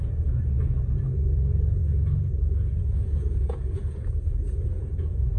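Low, steady rumble of an off-road vehicle driving slowly along a muddy dirt trail, with a single small knock a little before three and a half seconds in.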